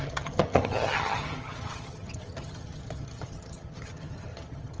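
Two quick knocks on a tabletop cutting mat, then a rustle of plastic deco mesh being handled and unrolled, with a few faint ticks after it.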